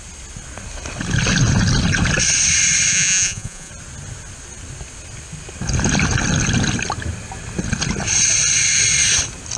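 Scuba diver breathing through a regulator underwater. Twice there is a rumbling burst of exhaled bubbles, each followed by the hiss of an inhale through the regulator, in a slow, even rhythm.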